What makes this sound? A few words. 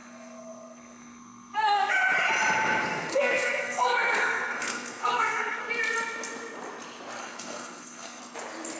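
woman's voice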